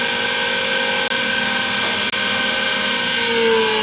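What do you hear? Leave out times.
Seagate ST-225 5¼-inch MFM hard disk spinning up under power.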